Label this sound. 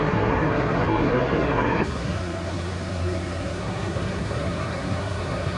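machinery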